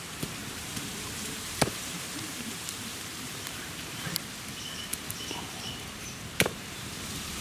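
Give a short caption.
Coconut being husked on a sharpened stake: a dozen or so scattered sharp cracks and knocks as the nut is driven onto the point and the fibrous husk pried off. Birds chirp now and then over a steady outdoor hiss.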